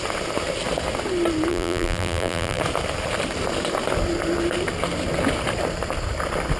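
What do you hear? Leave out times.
Bicycle tyres rolling over a dry, leaf-covered dirt trail.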